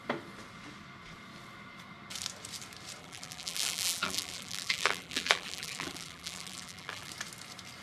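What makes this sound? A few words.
clicking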